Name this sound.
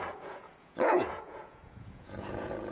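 dog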